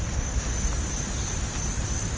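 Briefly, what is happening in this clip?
Outdoor lawn ambience: a steady, evenly pulsing insect trill over a low rumble of traffic and wind, with a few short bird chirps.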